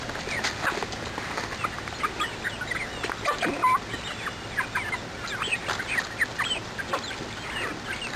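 A flock of chickens clucking and chirping, many short calls overlapping, with a few louder brief sounds about half a second in, near the middle and later on.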